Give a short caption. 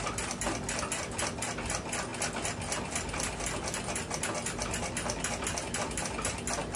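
A clock ticking rapidly and evenly, a fast escapement beat that keeps going throughout.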